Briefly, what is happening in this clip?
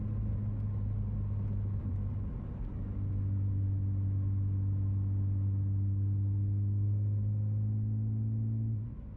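A BMW S54 3.2-litre inline-six, heard from inside the cabin, pulling steadily at low to middle revs with a deep intake drone.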